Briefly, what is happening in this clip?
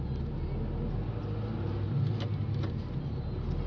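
A vehicle's engine running with road noise, heard from inside the vehicle as it pulls away and drives on in traffic.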